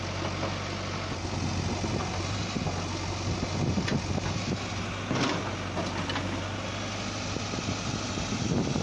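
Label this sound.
backhoe loader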